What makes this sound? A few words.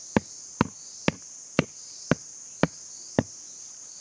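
insects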